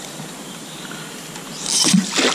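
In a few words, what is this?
splashing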